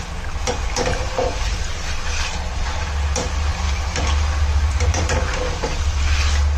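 Banana slices deep-frying in hot oil with a light sizzle, while a metal slotted skimmer stirs them and clicks against the steel pan about eight times. The sizzle is dying down as the slices' water cooks off, the sign that the chips are nearly done.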